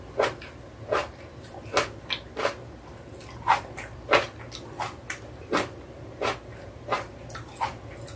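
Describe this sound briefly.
Biting and chewing cherry tomatoes close to the microphone.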